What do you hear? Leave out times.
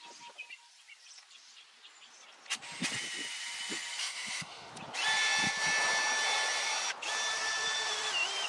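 Cordless drill spinning a chimney brush on rods inside a stainless steel stovepipe chimney, run in short bursts.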